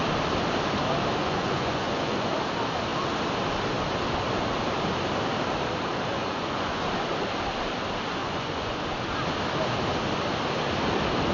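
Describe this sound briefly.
Steady wash of surf from waves breaking along a sandy beach, mixed with wind, swelling a little now and then.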